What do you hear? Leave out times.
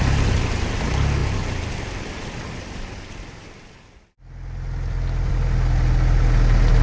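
Waterfall rushing as a steady wash of noise.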